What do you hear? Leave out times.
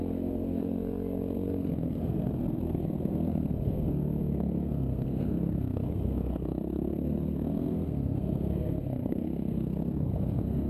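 Dirt bike engine under way, heard close from the rider's helmet camera. The revs rise and fall again and again as the rider works the throttle and gears over rough ground.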